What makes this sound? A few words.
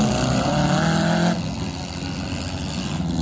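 car engine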